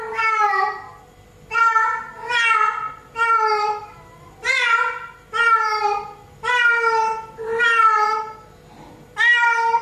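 Female domestic cat in heat giving her mating call to a tom: a string of about ten loud, drawn-out meows, each under a second, some coming in quick pairs with short pauses between.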